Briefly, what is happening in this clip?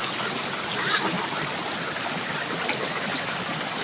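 Mountain stream rushing over rocks, a steady rushing of water.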